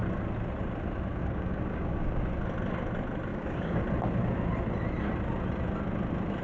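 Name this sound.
car engine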